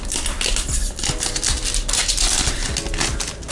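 Foil trading-card booster pack crinkling and tearing as it is ripped open by hand, a dense run of crackles.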